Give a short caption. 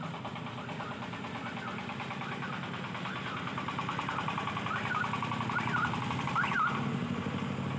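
Engine of a công nông farm vehicle running steadily with an even, fast knock while it is test-run.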